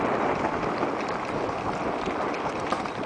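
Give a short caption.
Mountain bike rolling fast over a dirt and gravel singletrack: steady tyre and trail noise with wind buffeting the microphone, and many short sharp clicks and rattles from stones and the bike.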